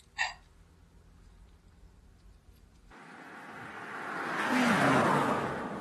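A faint low drone of a car's interior at first, cut off abruptly. Then a car passes on the road: its tyre and engine noise swells to a peak about four and a half seconds in and fades as it drives away.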